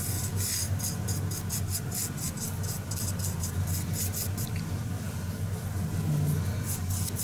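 Paintbrush bristles scratching and stippling over a textured moulded brick surface, several short strokes a second, over a low steady hum.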